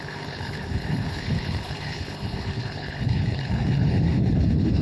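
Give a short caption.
Deutz-Fahr Agrolux 50 tractor's diesel engine running steadily under load as it pulls a tillage implement through the field.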